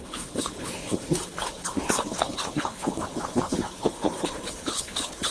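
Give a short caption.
Rabbit chewing and crunching red bell pepper.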